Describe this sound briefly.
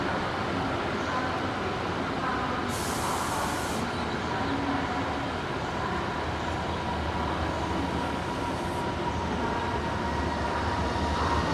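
Wheels of an arriving passenger train squealing over a steady rumble of rolling stock.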